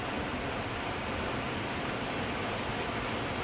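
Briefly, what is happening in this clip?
Water discharging from a dam's open spillway gates and pouring down the concrete spillway face, a steady heavy rush of falling water.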